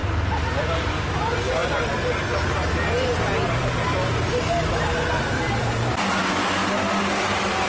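Ministox stock car engines running steadily at low revs under a stoppage, with people talking over them. The engine hum shifts abruptly to a higher note about six seconds in.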